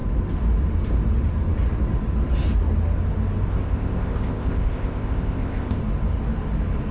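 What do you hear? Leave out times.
Chiba Urban Monorail 1000 Series suspended monorail car running along its elevated track, heard from inside the cab.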